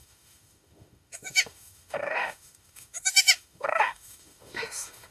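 Goats bleating: several short calls beginning about one and a half seconds in, high-pitched kid bleats alternating with hoarser bleats.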